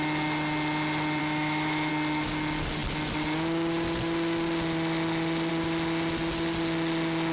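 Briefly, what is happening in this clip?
Mini Skywalker RC plane's electric motor and propeller droning steadily as heard from on board.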